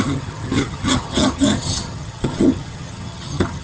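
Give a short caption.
Metal hive tool scraping and prying at the wooden frames of a beehive.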